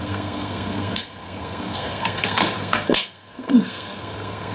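Drinking water from a plastic mineral-water bottle: swallowing, the thin plastic crackling in the hand, and several sharp clicks, the loudest about three seconds in.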